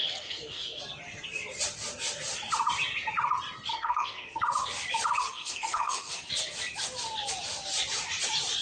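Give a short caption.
Wild birds calling.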